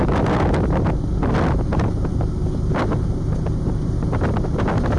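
Wind buffeting the microphone in gusts, easing somewhat in the middle, over the low rumble of the icebreaker Aurora pushing through drift ice.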